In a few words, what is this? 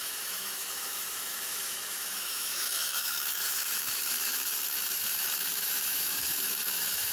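tattoo machine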